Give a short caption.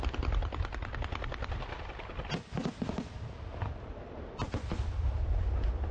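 Aerial fireworks going off: sharp bangs of shells bursting.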